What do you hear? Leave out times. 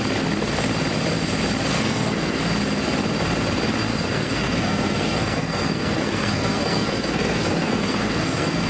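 Steady engine drone, unchanging, with a faint high whine above it.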